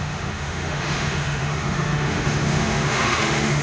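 A motor vehicle engine running steadily with a low, even hum, over street traffic noise.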